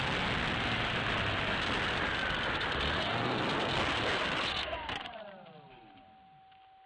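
RC airplane's motor and propeller, with wind rushing over the onboard camera's microphone, make a loud steady noise that cuts off about four and a half seconds in as the plane comes down onto the pavement. A few knocks mark the touchdown, and the motor winds down in a falling whine. A steady tone is left.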